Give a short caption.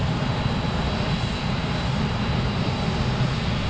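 Airbus A380-800's four turbofan engines running at low thrust as it taxis: a steady, loud jet noise with a thin high whine over it.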